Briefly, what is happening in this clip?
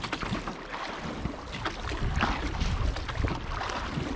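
Water splashing and rushing around a Hyde drift boat and its oar blades as the oars are worked on a choppy river, with wind buffeting the microphone as a steady low rumble.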